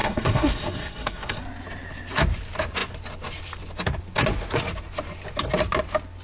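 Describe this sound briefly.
Irregular clicks, knocks and rattles of the plastic lower steering-column cowl trim on an Audi Q7 being worked loose from the upper cowl and lowered, with a few sharper knocks among them, over a steady low hum.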